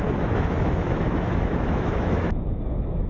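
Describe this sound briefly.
Wind buffeting the microphone of a moving motorcycle, a steady rush with the engine's low hum underneath.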